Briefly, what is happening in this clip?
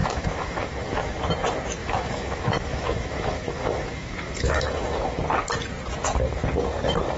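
A person chewing and biting food close to the microphone while eating curry and rice by hand: faint, scattered mouth smacks, clicks and crunches with no words.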